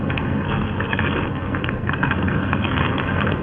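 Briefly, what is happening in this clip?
Continuous irregular crackling and rustling noise, with no speech.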